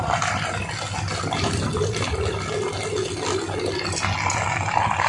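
Malpua batter deep-frying in hot desi ghee in a kadai: a steady crackling sizzle as the pancake fries afloat in the ghee.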